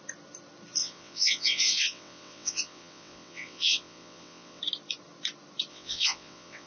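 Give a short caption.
A metal spatula scraping and crunching crumbly lipstick out of a lipstick case.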